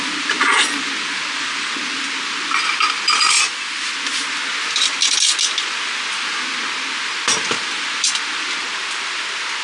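Metal camp cookware clinking and knocking as a pot and utensils are handled by the stove: short sharp clinks in a few small clusters, over a steady faint hiss.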